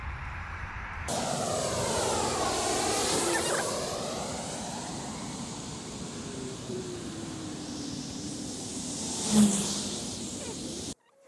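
Loud rushing noise of a passing vehicle, its pitch sweeping as it goes by, with a slowly falling tone; a short loud thump comes near the end, and the sound cuts off abruptly about ten and a half seconds in.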